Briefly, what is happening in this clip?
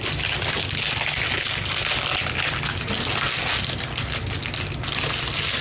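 Plastic meat packaging crinkling and rustling in irregular bursts as gloved hands handle and unwrap raw beef, over a steady low hum.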